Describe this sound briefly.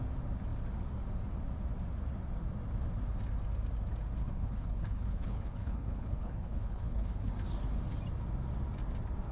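Steady low rumble of a vehicle's engine and road noise while driving.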